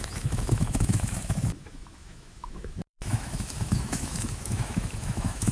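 Hooves of Hereford cattle galloping over soft forest ground: a quick, irregular run of thuds. The sound cuts out for a split second about halfway through.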